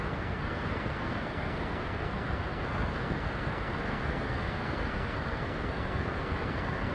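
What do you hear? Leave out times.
Steady rush of airflow and propeller noise from a Bixler RC plane's electric-motor propeller drive in cruising flight, picked up by the plane's onboard camera microphone.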